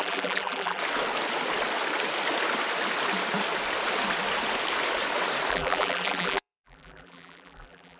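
Shallow river running fast over a rocky bed: a steady rush and babble of water. It cuts off abruptly about two-thirds of the way through, and a much quieter background follows.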